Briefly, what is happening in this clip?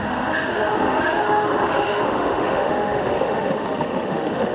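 Metra commuter train, a diesel locomotive hauling bilevel passenger coaches, passing at speed.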